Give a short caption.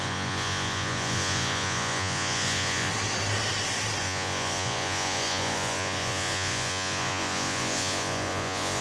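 Jet engines of a Boeing 777-300ER running as the airliner taxis and turns onto the runway.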